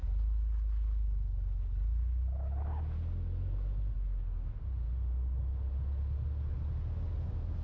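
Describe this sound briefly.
Steady low rumble of a car driving on the road.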